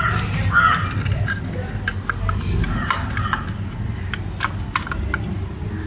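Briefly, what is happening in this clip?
Hard plastic terminal cover being handled and pressed onto a refrigerator compressor's relay and overload protector: scattered small plastic clicks and scrapes.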